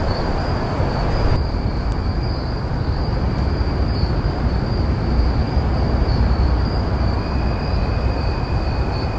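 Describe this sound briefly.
Night-time insect ambience: crickets chirping in a steady, fast high trill.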